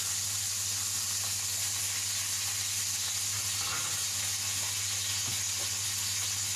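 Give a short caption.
Burger patties sizzling steadily as they fry in a frying pan, with a few light clicks of a kitchen knife against the pan as they are turned.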